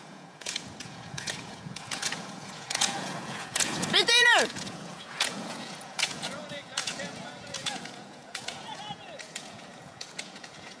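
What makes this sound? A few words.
ski poles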